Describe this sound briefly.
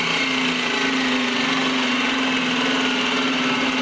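Surface grinder with an abrasive-band wheel grinding the flat of a steel knife blank on a magnetic chuck. A low hum with two clicks.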